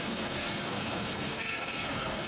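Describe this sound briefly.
Southern Pine Lumber Co. No. 28, a 2-6-0 steam locomotive, running along the track, heard from the cab window as a steady rush of running and wheel-on-rail noise.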